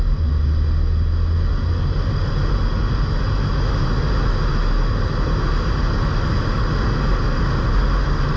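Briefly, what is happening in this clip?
Stage 1 remapped Ford Fiesta mk8 1.5 TDCi four-cylinder turbodiesel driving at speed: a steady low engine drone that swells slightly now and then, under a loud continuous rush of road and wind noise.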